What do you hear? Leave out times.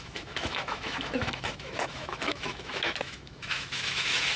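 A blade slicing through the packing tape on a cardboard box, with a run of sharp clicks and scrapes.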